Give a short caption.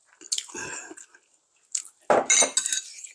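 Metal tongs and chopsticks clinking and scraping against a stainless-steel hot pot and bowls, in scattered short bursts, as food is served and eaten.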